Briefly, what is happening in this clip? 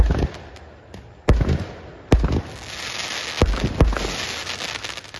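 Aerial fireworks bursting overhead: about ten sharp bangs at uneven intervals, with a dense crackling hiss between several of them.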